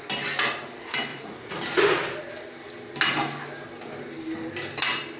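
Perforated metal spatula scraping and clinking against a metal kadai as chicken is stirred, a series of short scrapes about once a second.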